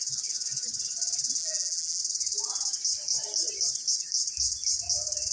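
Cicadas singing: a loud, continuous high-pitched buzz that breaks into a pulsing rhythm of about three or four beats a second from about two and a half seconds in. A low rumble joins near the end.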